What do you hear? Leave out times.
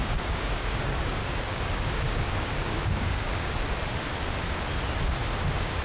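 Steady rushing noise with an uneven low rumble and a few soft thumps: wind and handling noise on the microphone of a camera carried at walking pace.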